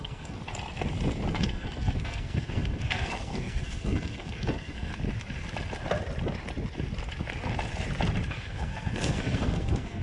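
Mountain bike descending a rough dirt trail: wind buffeting the microphone over a steady rumble of tyres and rattling of the bike's frame and parts on roots and bumps. A louder burst of clattering and knocks near the end as the bike goes down.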